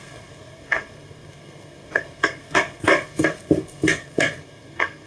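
Knife cutting through a baked cake's crunchy caramelized walnut topping in a glass dish, making sharp clicks: one about a second in, then a quick run of about a dozen from about two seconds in to about four and a half.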